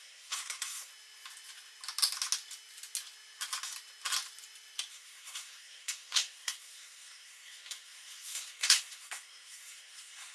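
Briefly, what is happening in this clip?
Irregular clicks, taps and scraping as small plywood blocks and leather pads are handled and set down on a plywood workbench.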